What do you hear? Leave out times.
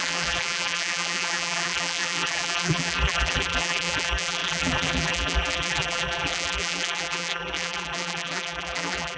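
Artificial waterfall pouring down rockwork into a pool.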